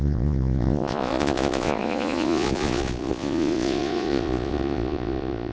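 Car engine idling, then revving hard and accelerating, its pitch climbing in steps as it shifts up, with a rapid run of crackles as it first revs. It settles into a steady note near the end.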